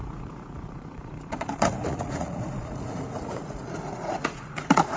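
Skateboard rolling on a concrete road, the wheels giving a steady rumble, with sharp clacks of the board about two seconds in and again near the end.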